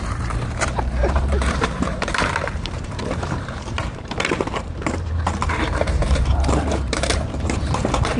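Skateboard on concrete: a series of sharp wooden clacks and knocks from boards being popped, dropped and landed, scattered irregularly over a steady low rumble.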